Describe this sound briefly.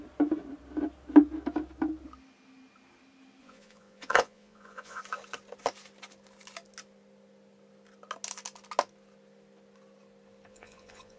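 Scattered clicks, taps and rubbing from handling a polished horn and tools on a workbench, over a faint steady hum.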